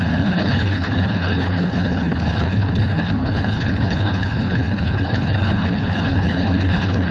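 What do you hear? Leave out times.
Outlaw dirt kart's small engine running hard at racing speed, heard loud and steady from on board, with other karts' engines close by.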